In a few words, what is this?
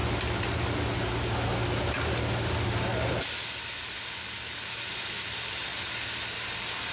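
air tool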